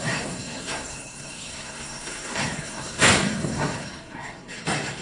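Metal school lockers being opened and banged shut in a hallway, a string of knocks and clangs with the loudest bang about three seconds in.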